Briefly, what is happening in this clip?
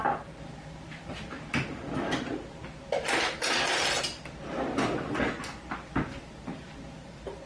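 Tomatillos being dropped into a plastic Nutribullet blender jar and the jar handled.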